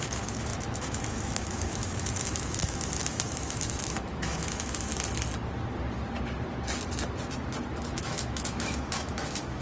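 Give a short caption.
Arc welding on a steel rebar frame against a dump truck's steel side gate: the arc crackles and sputters in long runs.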